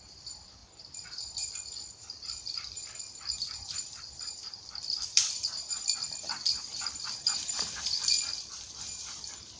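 Airedale terrier giving a rapid series of short barks and yelps, with a few falling whines near the end.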